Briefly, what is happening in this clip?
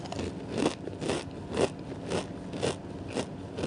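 Close-up eating sounds of crispy fried food: repeated crunchy bites and chewing, with a steady low hum underneath.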